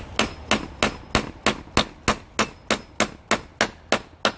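Hammer striking a nail with a quick, steady run of about sixteen ringing blows, about three a second.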